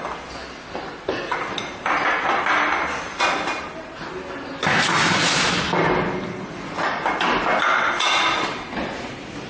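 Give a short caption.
Metal tin-plate butane cartridge cans clinking and knocking on the steel worktable of a pedal-operated cartridge filling and crimping machine as they are handled.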